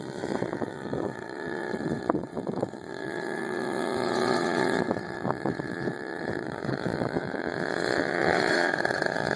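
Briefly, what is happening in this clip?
The 150cc two-stroke gasoline engine of a 42% scale Yak RC aerobatic plane runs, its pitch rising and falling with repeated throttle blips as the plane hangs nose-high in a tail-drag. It grows steadily louder as the plane comes closer.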